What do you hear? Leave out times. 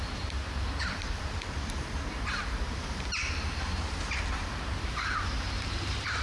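Birds calling.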